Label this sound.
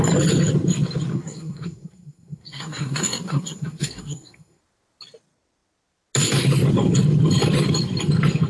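air hose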